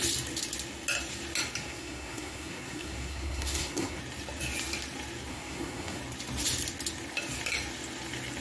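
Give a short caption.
Soaked rice being spooned into a pot of fried onions in hot oil and ghee: sizzling, with repeated sharp clinks of a metal spoon against the pot.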